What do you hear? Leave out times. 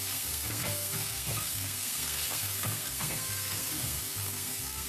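Garlic, onions and tomatoes sautéing in hot oil in a frying pan: a steady sizzle, with a wooden spatula stirring and scraping through it and knocking against the pan now and then.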